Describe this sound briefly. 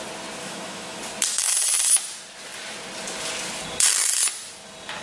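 MIG welding torch laying two short tack welds on a sheet-steel wheel-arch repair panel: two crackling bursts of the arc.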